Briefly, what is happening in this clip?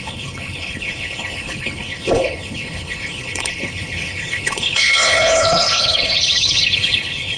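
A flock of young broiler chickens peeping and chirping nonstop.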